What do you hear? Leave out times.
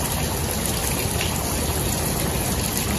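Steady rain falling onto puddles of standing water on saturated clay ground, with individual drops ticking throughout.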